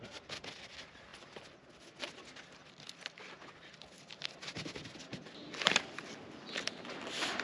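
Self-adhesive flashing tape crackling and rustling as it is pulled along the door head and smoothed by hand onto OSB sheathing, with scattered small clicks and a louder burst of crackling about five and a half seconds in.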